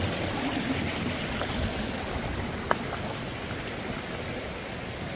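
Steady rushing of a shallow river running over rocks, with a single sharp click a little past halfway.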